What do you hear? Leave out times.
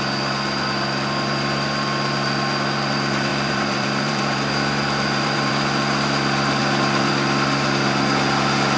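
Small diesel tractor engine running steadily under load as it drags a leveling board through a flooded rice paddy on steel cage wheels.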